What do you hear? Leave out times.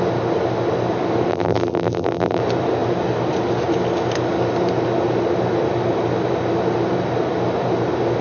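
Steady machine hum of room noise, with faint scattered ticks and paper rustles as fingers press a strip of washi tape and stickers onto planner pages.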